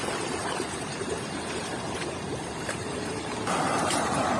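Water splashing and sloshing as a man wades into a muddy river, over a steady rush of moving water. It grows a little louder about three and a half seconds in.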